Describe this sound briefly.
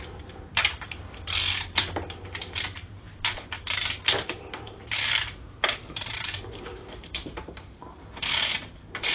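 Socket ratchet clicking in irregular runs as the sump bolts on a motorcycle engine are undone, with a few sharper metallic clinks in between.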